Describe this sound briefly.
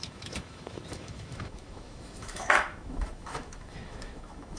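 Small screwdriver backing a self-tapping screw out of the plastic battery cover on the underside of a toy RC car.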